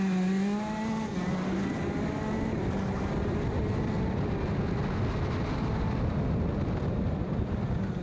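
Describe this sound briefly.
KZ 125 shifter kart's 125cc two-stroke engine at racing revs, heard onboard, its pitch dipping and climbing back several times.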